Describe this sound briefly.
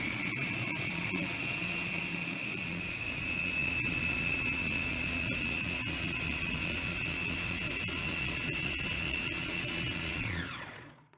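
Small electric mini chopper running, grinding dried red chillies into flakes, with a steady high motor whine.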